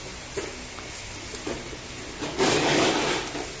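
Hands handling a random orbital sander and the paper hook-and-loop sanding disc fitted to its pad: faint knocks and rubbing, with a louder scraping rustle lasting under a second about two and a half seconds in.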